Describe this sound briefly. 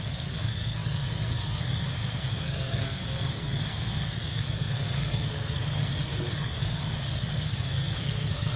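Outdoor ambience: a steady low rumble with many short, faint high-pitched chirps or squeaks scattered through it.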